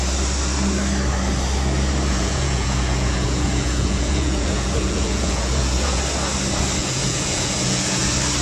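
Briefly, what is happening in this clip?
Steady outdoor background noise: a deep rumble under a hiss, with faint low hums that come and go.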